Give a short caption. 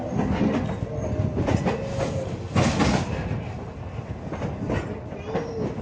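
Passenger railroad car rolling along the track: its wheels clatter in irregular clicks and knocks, with a few short, faint wheel squeals.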